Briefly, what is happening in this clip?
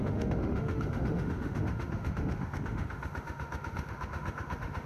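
Kubota RT140 Plus single-cylinder diesel engine on a walking tractor running steadily under load while pulling a plow through the soil.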